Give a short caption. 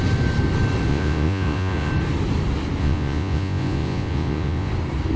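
Norfolk Southern diesel-hauled freight train rumbling along the track, the sound slowly fading.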